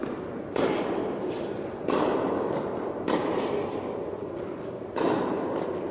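Tennis rally: a ball struck by rackets and bouncing on a hard court, five sharp hits a second or so apart, each echoing in a large indoor hall.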